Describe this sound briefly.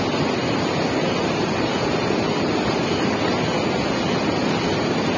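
Shallow river water running over rocks, a steady rushing hiss.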